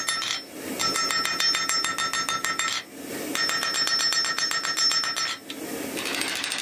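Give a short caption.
Rapid, evenly repeated hammer blows on hot steel at an anvil, the metal ringing with each strike, as an axe head is forged.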